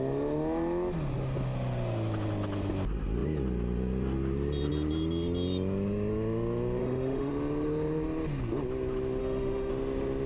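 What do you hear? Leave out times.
Kawasaki Z900's inline-four engine accelerating up through the gears. Its pitch climbs.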